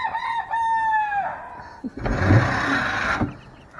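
A rooster crows once: a cock-a-doodle-doo of a few short notes and a long final note that falls away at the end. About two seconds in comes a loud rustle for about a second.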